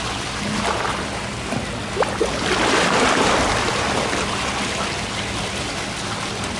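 Swimming pool water trickling and lapping steadily, with a louder splash about three seconds in as a swimmer moves through the water.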